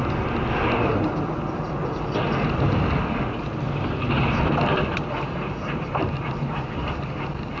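Steady road and engine noise heard inside a moving car's cabin, with a low hum underneath, on a wet, slushy road. A couple of brief sharper sounds come about four and a half and six seconds in.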